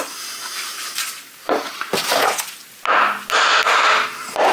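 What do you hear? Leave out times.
Hammer striking a wood block held against the valve cover of a Mitsubishi 4B11 engine: a string of sharp knocks.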